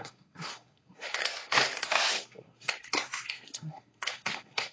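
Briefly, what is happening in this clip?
Tissue paper crinkling and rustling in several bursts as it is pulled from a small cardboard box. Between the bursts come short taps and clicks of a clear plastic card case being handled.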